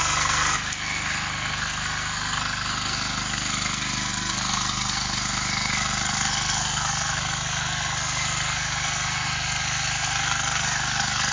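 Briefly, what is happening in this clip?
Shanding SD12 mini crawler excavator's engine running steadily as the machine drives on its rubber tracks.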